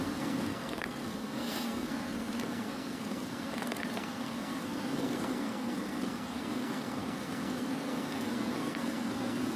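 Steady rushing noise of a bicycle riding along a paved trail: wind over the microphone and tyres rolling on the pavement, with a few sharp clicks about half a second in and around three and a half seconds in.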